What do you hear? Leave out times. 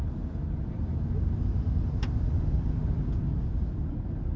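Volvo B11RT coach's rear-mounted six-cylinder diesel engine and road noise heard from inside the passenger cabin on the move: a steady low rumble.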